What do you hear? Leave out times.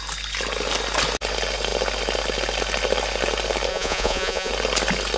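A thin stream of water from a bamboo pipe falling and splashing steadily onto muddy ground and stones.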